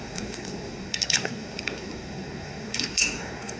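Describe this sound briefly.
Lego plastic bricks clicking and snapping as they are pressed onto the car's chassis: a dozen or so sharp clicks at irregular intervals, with smaller taps between.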